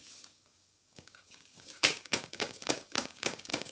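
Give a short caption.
A deck of tarot cards being shuffled and laid out on a table by hand: bursts of rapid papery flicking and slapping, broken by short pauses.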